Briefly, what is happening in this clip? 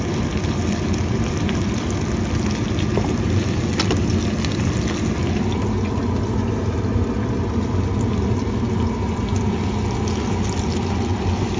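Fish pakora frying in hot oil.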